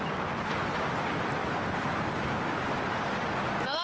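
Steady roar of strong wind buffeting the microphone, mixed with road traffic, with no distinct events.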